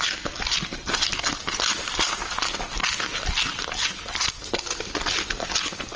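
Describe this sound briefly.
A dog chewing raw fish, meat and cartilage close to the microphone: a dense, unbroken run of crunches and clicks.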